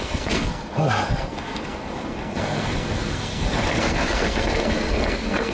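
Trek Remedy mountain bike rolling fast over a dirt singletrack: tyre and trail noise with the bike rattling and several sharp knocks over bumps, and wind buffeting the microphone.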